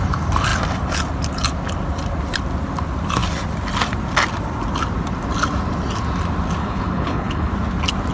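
A person chewing crispy fried fast food with the mouth close to the microphone: scattered crisp crunching clicks over a steady low hum inside the car.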